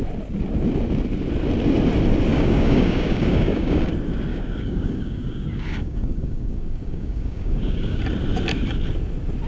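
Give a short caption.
Wind from a paraglider's flight buffeting the camera microphone: a low rumble that keeps gusting up and down.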